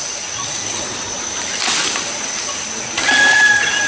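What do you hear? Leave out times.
Forest elephant tearing down palm fronds: a few sharp cracks and rustles of snapping leaves, over a steady high insect whine.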